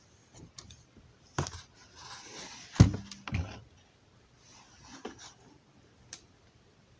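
Handling noise from a model railroad building's walls: light clicks and rustling as the piece is turned over on the workbench, with one sharp knock about three seconds in.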